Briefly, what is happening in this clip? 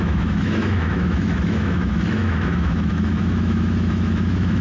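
Yamaha XS650's air-cooled parallel-twin engine running at idle through a custom exhaust, picking up slightly a couple of times.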